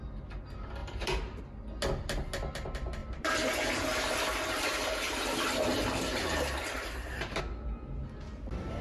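A flush-valve toilet flushing: a dense rush of water for about four seconds that cuts off suddenly. A few sharp clicks come before it.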